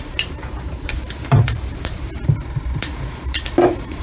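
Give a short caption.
Mustard seeds spluttering in hot sesame oil.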